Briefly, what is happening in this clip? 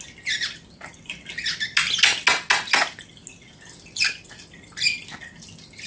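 Budgerigar chattering in short, high chirps and clicks.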